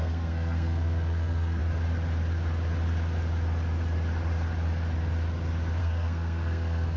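Mercury outboard motor running steadily as the catamaran motors along, a constant low drone over the hiss of the churning wake water just below the stern.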